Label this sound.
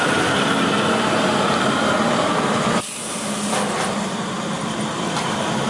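rip saw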